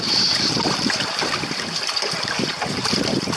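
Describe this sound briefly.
Wind buffeting the microphone over the rush and splash of water along the hull of a sailboat under way, an irregular noise with frequent crackles and gusts.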